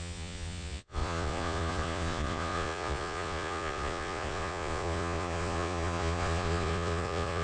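Auto-rickshaw (tuk-tuk) engine running as it drives, heard from inside the open cab: a steady low rumble with an engine drone, growing a little louder towards the end. It starts suddenly about half a second in, after a short stretch of quieter outdoor background.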